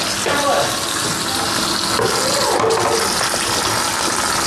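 Kitchen faucet running a steady stream of water into a stainless steel sink as hands are rubbed together under it: an even hiss of running water and splashing.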